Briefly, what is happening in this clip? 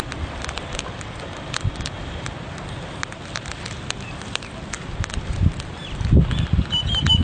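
Scattered sharp clicks and taps of hands handling fish and a metal pot on grass.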